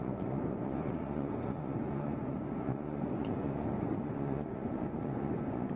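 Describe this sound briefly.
Airbus A330's jet engines heard from inside the passenger cabin during the climb after takeoff: a steady, loud rumble with a faint steady whine above it.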